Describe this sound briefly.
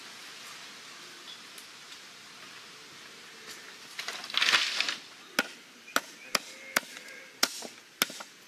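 Machete chopping wooden sticks on a wooden block.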